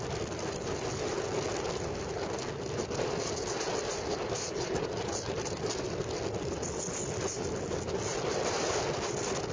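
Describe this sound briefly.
Motorcycle riding at a steady cruising speed on a highway: a constant engine drone under an even rush of wind and road noise.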